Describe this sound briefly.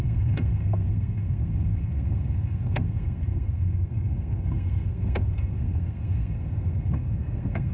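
Car cabin noise while driving on a wet road: a steady low rumble with occasional sharp ticks.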